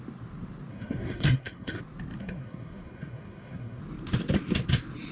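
Sharp little clicks and taps of plastic Lego pieces being handled: one loud click about a second in, a few lighter ones after it, and a quick cluster of clicks near the end followed by a brief faint rustle.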